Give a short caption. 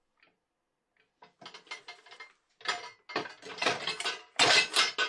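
Bending press working a copper sheet.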